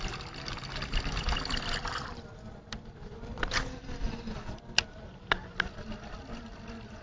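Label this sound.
water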